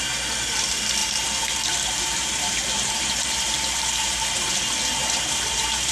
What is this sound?
Sound effects > Other mechanisms, engines, machines
The sound is recorded on a street, and water is running from a tap